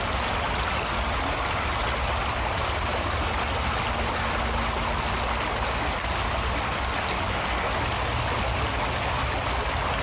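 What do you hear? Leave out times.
Creek water running steadily, an even rush with no breaks, with a faint low rumble beneath it.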